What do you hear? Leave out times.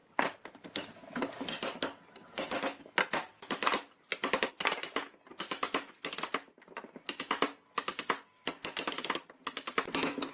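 Rapid, irregular knocks and taps of woodworking tools striking wood.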